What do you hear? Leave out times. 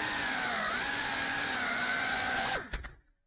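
GEPRC Cinelog 35 cinewhoop FPV drone's motors and propellers whining, the pitch rising and dipping with the throttle.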